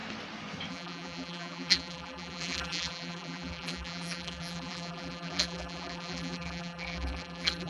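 Fingers working rice and chicken curry on a steel plate: soft squishing of food and three sharp metallic clinks against the plate, the last the loudest, over a steady background hiss.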